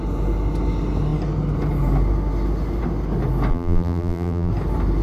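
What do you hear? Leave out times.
JCB 3DX Super backhoe loader's four-cylinder diesel engine running under hydraulic load, its pitch rising and falling as the arm digs and swings, with a few short knocks.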